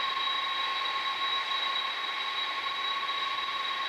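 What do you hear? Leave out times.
KC-10 Extender tankers' turbofan engines idling: a steady high-pitched whine with two held pitches over a hiss and no low rumble.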